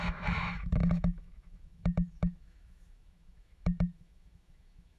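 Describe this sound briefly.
Kayak paddle strokes in calm river water: water dripping and trickling off the blades with small splashes.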